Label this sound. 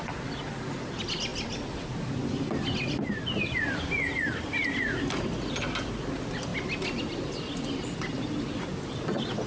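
welder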